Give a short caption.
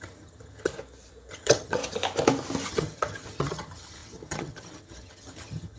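Handling noise from unpacking a boxed Bluetooth speaker: cardboard box and packaging rubbed and opened, with several bursts of knocks, scrapes and rustling, and clatter as the speaker and its cable are handled on a hard tabletop.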